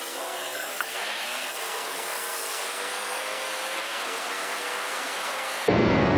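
Motorcycle riding on the road, its engine pitch gliding up and down. About five and a half seconds in there is an abrupt jump to a loud, steady rush of wind noise on the microphone.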